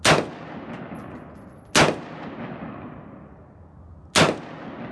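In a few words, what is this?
rifle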